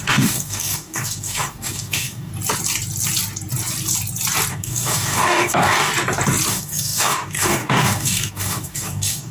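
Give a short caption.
A wooden spoon stirring a moist spinach and cheese filling in a ceramic bowl: irregular wet squelching and scraping strokes, with a sharper knock of the spoon against the bowl now and then.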